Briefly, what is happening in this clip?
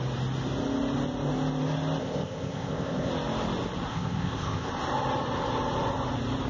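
Volkswagen Saveiro pickup's engine and road noise heard from inside the cab while driving. The engine note rises as it pulls and drops back at each gear change, several times over.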